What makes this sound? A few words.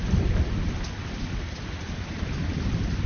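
thunderstorm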